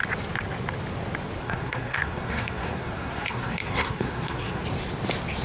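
Scattered light clicks and taps of small plastic gadgets and USB plugs being handled, a USB cable being pulled out and plugged in.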